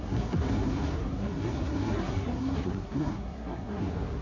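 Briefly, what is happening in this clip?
Inside an R46 subway car running between stations.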